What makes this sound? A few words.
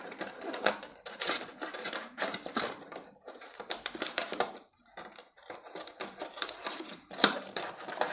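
plastic packaging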